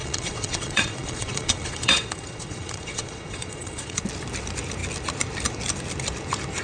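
A utensil stirring thick tempura batter in a glass bowl, with wet mixing and frequent light clicks against the glass. Two sharper, louder knocks come about one and two seconds in.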